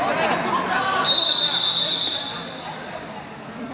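Referee's whistle blown in one long blast about a second in, signalling a pin (fall) that ends the wrestling match. It starts abruptly and fades away over a second or so, echoing in a gym.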